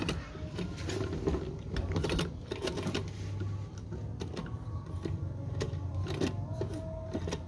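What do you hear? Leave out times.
Old hand-crank Singer sewing machine being turned by its crank, the mechanism running with a steady clatter of quick clicks over a low hum.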